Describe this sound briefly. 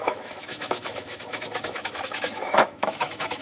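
Stiff brush scrubbing the wet, soapy black wrinkle-finish metal lid of a Royal KMM typewriter.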